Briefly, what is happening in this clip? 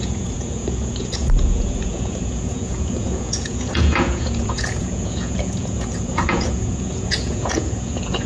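A person eating: quiet chewing with scattered light clicks of a metal fork against a plate.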